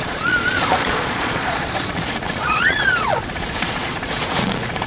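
Two faint, thin, high-pitched mews from a newborn kitten, about half a second in and again around three seconds in, each rising and then falling in pitch. Faint rustling runs beneath them.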